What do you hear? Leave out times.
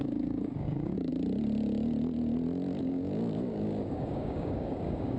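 Honda CRF450X dirt bike's single-cylinder four-stroke engine under way, heard from the rider's helmet, its pitch rising and falling over and over as the throttle is opened and closed.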